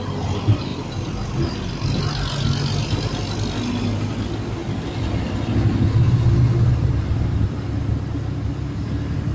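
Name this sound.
bus engine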